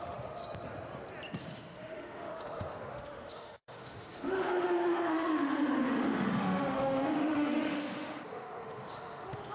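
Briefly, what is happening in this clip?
In-arena basketball game sound: a basketball bouncing on the court amid crowd noise in a large, echoing hall.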